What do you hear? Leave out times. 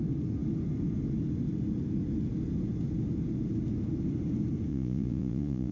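Jet airliner cabin noise in flight during the climb after takeoff: a steady low rumble of engines and airflow heard inside the cabin at a window seat, unchanging throughout.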